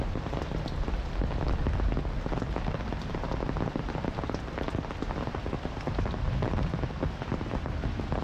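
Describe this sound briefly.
Heavy rain falling steadily.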